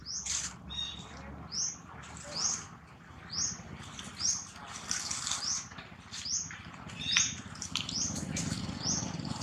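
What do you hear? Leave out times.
A small bird chirping over and over in the background.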